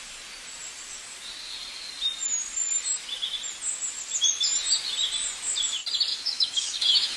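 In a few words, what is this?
birds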